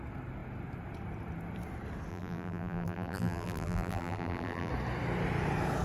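Steady vehicle rumble with a low hum under road noise, growing gradually louder toward the end.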